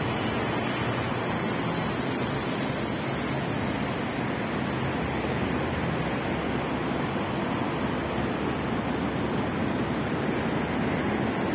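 Steady rushing noise of road traffic, mixed with wind on the microphone, growing slightly louder near the end.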